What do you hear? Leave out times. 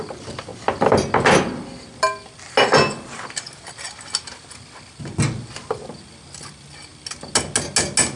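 Irregular metal clanks, knocks and scrapes as a sand-casting flask is opened and steel pliers break up the packed molding sand to dig out a freshly poured lead casting.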